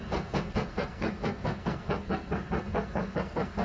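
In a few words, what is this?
steam locomotive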